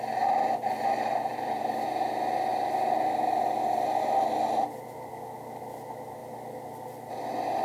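Drill press with a sanding drum running steadily, the edge of a leather holster held against the spinning drum: a rough grinding for about five seconds, then only the motor's hum, then the grinding again near the end.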